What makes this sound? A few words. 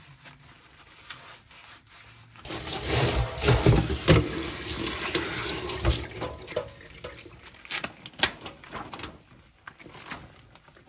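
kitchen sink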